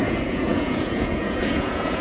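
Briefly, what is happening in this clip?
Propane weed-burner torch burning with a steady roar, its flame played over the wooden boards of a nesting box to char them.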